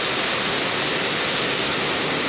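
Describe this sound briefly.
WashTec rollover car wash's dryer blowers running: a steady, loud rush of air.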